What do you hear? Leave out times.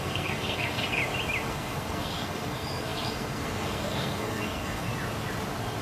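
Steady hum of honeybees over an open hive.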